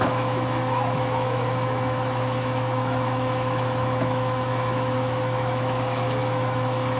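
A steady machine hum with a constant mid-pitched tone, under the stirring of cooked cassava leaves with a wooden spoon in a steel pot; a single faint knock about half a second in.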